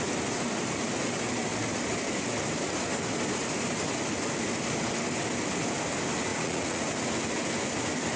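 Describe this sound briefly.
Textile drying range machine running: its cylinder drying section makes a steady mechanical hum with a high hiss over it, unchanging throughout.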